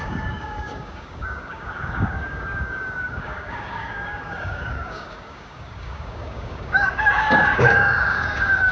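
A rooster crowing three times, the last crow the loudest, near the end.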